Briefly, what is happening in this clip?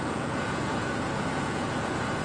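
Steady machine hum and hiss of running laboratory equipment, with a faint steady high tone.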